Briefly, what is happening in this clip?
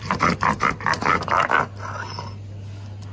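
Garlic cloves being crushed and ground on a flat stone grinding slab (sil) with a stone roller.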